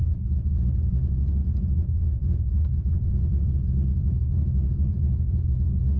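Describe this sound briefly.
Ford Falcon GT's V8 engine being started.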